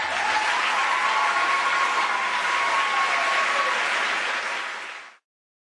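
Audience applauding at the end of a show choir number, cut off abruptly about five seconds in.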